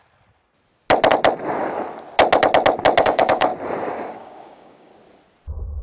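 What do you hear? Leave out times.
FN-15 5.56 mm rifle with a binary trigger firing rapid strings of shots, a round on each pull and each release of the trigger. A fast burst of about ten shots comes first; after a pause two more strings follow, duller and echoing.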